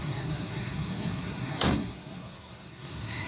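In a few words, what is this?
car door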